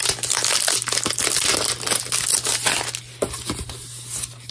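Plastic shrink wrap crinkling and tearing as a pack of game cards is unwrapped by hand, densest for the first two and a half seconds, then thinning out.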